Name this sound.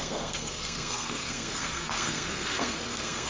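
frying pan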